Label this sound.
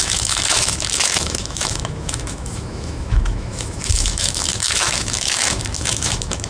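foil wrapper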